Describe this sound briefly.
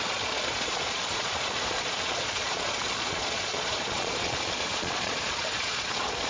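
Water gushing steadily from a wide pipe spout and splashing into a concrete basin below.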